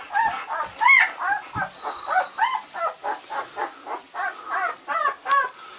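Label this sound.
puppy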